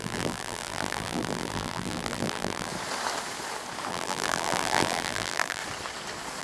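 Wind rushing over the microphone while moving downhill, with the hiss and scrape of skis and a snowboard sliding on packed snow. The noise swells about four and a half seconds in.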